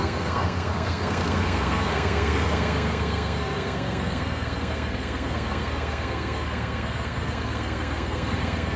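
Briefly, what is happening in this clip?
Cabin sound on board a 1999 NovaBus RTS transit bus under way: its Cummins ISC diesel engine drones steadily.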